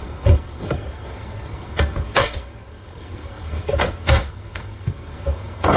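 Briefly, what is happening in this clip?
Wooden rolling pin rolling out pastry dough on a floured metal baking tray, with about eight separate knocks and thumps as the pin is set down and pushed against the tray. A low hum runs underneath.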